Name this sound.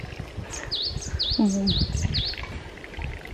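bird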